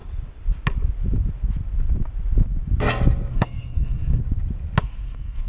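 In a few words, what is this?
basketball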